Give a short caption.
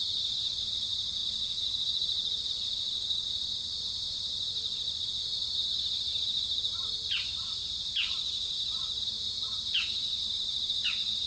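Steady high-pitched drone of insects, with a bird calling over it.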